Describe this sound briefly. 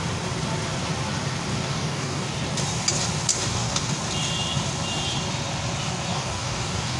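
Masala frying in a metal kadhai with a steady sizzle.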